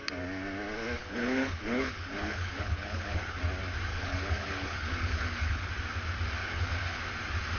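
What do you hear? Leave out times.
Off-road vehicle engine revving.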